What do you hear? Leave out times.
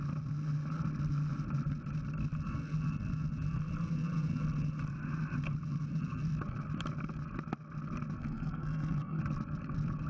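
Mountain bike ridden along a dirt trail, heard through a bike- or helmet-mounted action camera: a steady droning rumble of wind and tyres, with a few brief knocks and clatters from the bike over rough ground.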